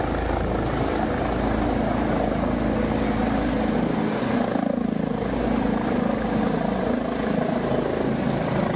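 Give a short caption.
Rescue helicopter's turbine and rotor running loudly on the ground.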